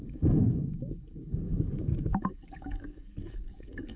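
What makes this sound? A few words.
water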